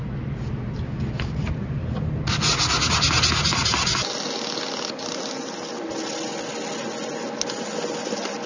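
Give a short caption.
Sandpaper rubbed by hand back and forth along the steel blade of a carpenter's square.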